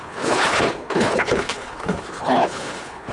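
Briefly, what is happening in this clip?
A large van headliner board being handled and worked out of a Hyundai Starex: irregular knocks, bumps and scrapes as the stiff panel hits and rubs against the van's interior and door frame.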